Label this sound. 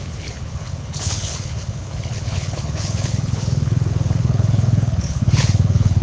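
engine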